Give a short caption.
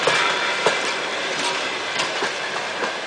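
Passenger train coaches rolling past, their wheels clicking over the rail joints.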